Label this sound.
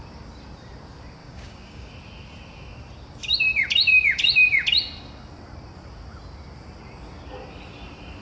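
bird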